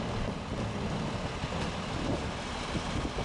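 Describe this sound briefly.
Autocar ACX garbage truck with a split Heil Multitask SL body running at the kerb while its cart tipper dumps two carts and lowers.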